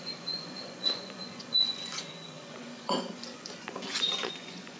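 Metal spoon stirring flour and water in a stainless steel bowl, scraping and clinking against the steel now and then, with the sharpest clink about three seconds in.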